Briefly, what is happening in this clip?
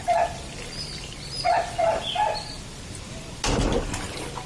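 Birds chirping in short calls.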